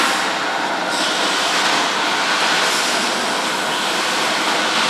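Vacuum membrane press machine running with a steady, even rushing noise and no clear rhythm.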